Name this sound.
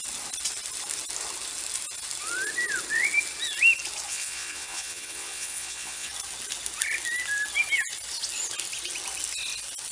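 bird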